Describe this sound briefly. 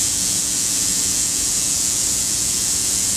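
Paint-spraying robots' rotary bell atomizers hissing steadily as they mist paint onto a car body, with a faint machine hum underneath.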